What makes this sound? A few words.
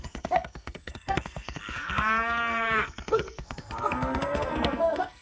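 cow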